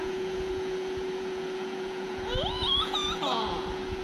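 A toddler's high, whiny, meow-like cry, rising in pitch, about a second long and starting about two and a half seconds in.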